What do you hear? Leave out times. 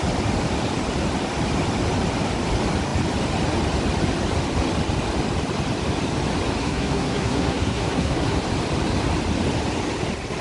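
Floodwater pouring through the open spillway gates of the Sông Ba Hạ hydropower dam: a steady, dense rush of falling and churning water.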